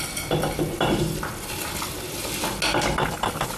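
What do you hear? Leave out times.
Dry bulgur poured from a glass bowl into a pot of boiling tomato broth, the grains pattering into the bubbling liquid. Irregular scrapes and knocks come from the bowl and a silicone spatula.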